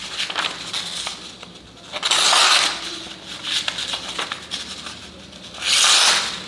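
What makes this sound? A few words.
knife sharpening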